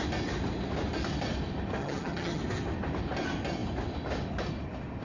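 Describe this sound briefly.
Freight train of steel gondola cars rolling past close by, with a steady rumble and the wheels clicking sharply over rail joints.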